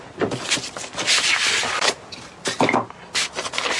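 A 16 x 24 in steel carpenter's square being set down and slid into place on a sheet of decoupage paper: a few light knocks, with a rustling scrape about a second in and another knock near three seconds.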